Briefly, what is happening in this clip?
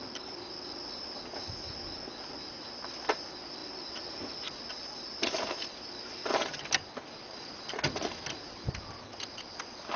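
Crickets chirping steadily in a high, even trill.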